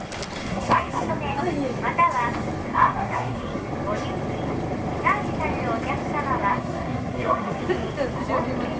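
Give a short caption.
People talking inside a 1992 Nissan Diesel U-UA440LSN city bus, over the steady hum of the bus's diesel engine idling while the bus stands at a stop.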